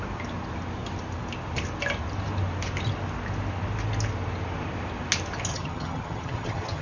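Water dripping and splashing in irregular little taps as a cat paws at the spout of a stainless-steel pet water fountain, the sharpest splash about five seconds in, over a low steady hum.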